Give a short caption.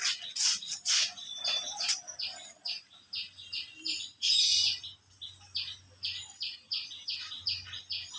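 Small birds chirping.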